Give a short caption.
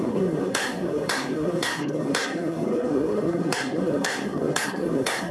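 Cross-peen hammer forging a glowing-hot file blade on a Cavalry anvil.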